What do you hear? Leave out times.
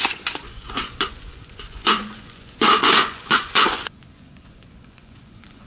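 Clattering and knocking of a folding camp chair and a folding table being opened and set down.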